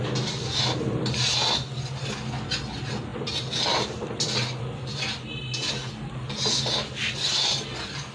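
Metal spatula scraping and stirring dry semolina around a kadhai, a gritty rasping stroke about once a second. The semolina is being roasted and has turned light brown.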